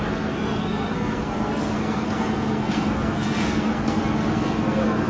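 Busy railway platform ambience: a steady low hum over a constant background din, with a few faint clicks.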